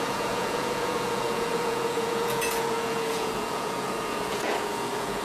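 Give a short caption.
TIG welding on a steel hydraulic line with an HTP Invertig 221.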